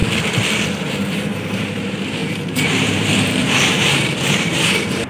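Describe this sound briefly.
Dried red chillies poured from a plastic bag onto a concrete floor and spread out by hand.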